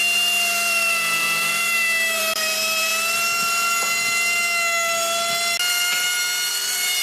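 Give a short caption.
Power tool cutting wood, with a steady whine that sags a little in pitch under load.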